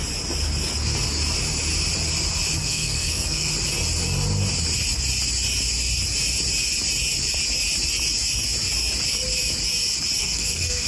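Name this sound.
cicada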